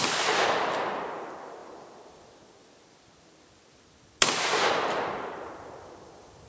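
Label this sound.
revolver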